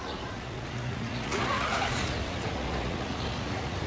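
A car engine running steadily with a low hum that sets in under a second in, and a brief louder rush about one and a half seconds in.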